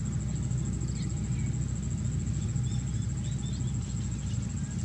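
Steady low rumble of wind on the microphone, with a few faint high chirps of birds in the middle.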